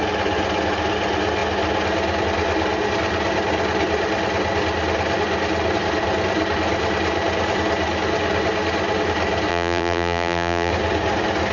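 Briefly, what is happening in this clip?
Bernina electric sewing machine running steadily, stitching through layered paper.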